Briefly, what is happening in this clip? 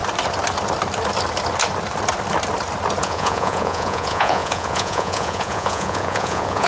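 Fire crackling.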